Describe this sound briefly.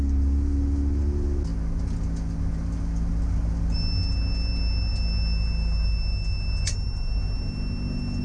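Race car engine heard from inside the stripped, caged cabin, running at low road speed.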